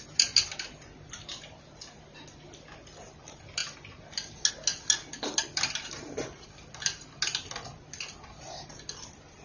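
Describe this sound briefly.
Chopsticks clicking, tapping and scraping against a child's bowl while food is picked up, in irregular clusters of sharp clicks.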